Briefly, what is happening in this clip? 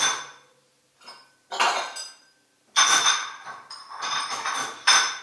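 Irregular metallic clinks and knocks, about a dozen over the stretch, each with a brief ringing tail, a few running together in quick clusters.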